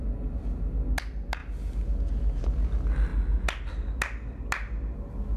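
A steady low rumble under five sharp snaps: two close together about a second in, then three about half a second apart a little later.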